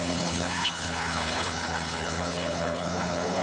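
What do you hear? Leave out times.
Small motorcycle engine running at steady high revs as the bike climbs a steep hill, a constant buzzing drone whose pitch hardly changes.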